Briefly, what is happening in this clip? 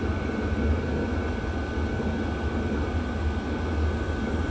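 Chinese 8 kW diesel air heater running on E85 ethanol: a steady rushing hum from its blower fan and burner.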